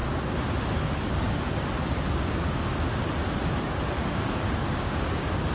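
Steady rush of the High Falls on the Pigeon River, a large waterfall in full flow.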